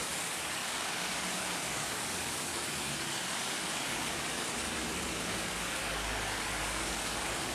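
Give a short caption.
Heavy rain pouring steadily, with the low drone of passing trucks' diesel engines underneath.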